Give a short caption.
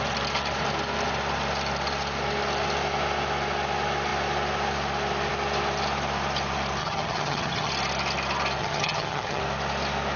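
Bobcat skid-steer loader's diesel engine running steadily under load while its hydraulic stump grinder wheel chews into a tree stump. A few sharp cracks from the cutting teeth stand out over the engine.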